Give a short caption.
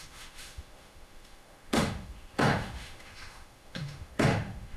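Cleaver chopping raw meat on a thick round wooden chopping block: six sharp chops, the first four in two quick pairs.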